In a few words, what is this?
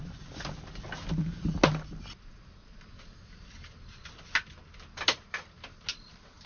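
water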